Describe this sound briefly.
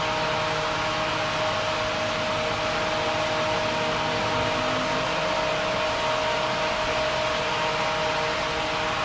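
Steady machinery hum with a constant whine over a hiss-like background, unchanging throughout.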